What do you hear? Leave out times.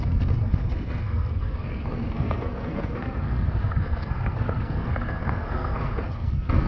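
Wind rumbling on the microphone of a handlebar- or chest-mounted camera over the crunch of mountain-bike tyres rolling on a gravel and dirt trail, with scattered clicks and rattles from the bike.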